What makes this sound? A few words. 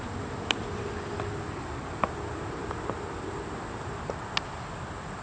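insect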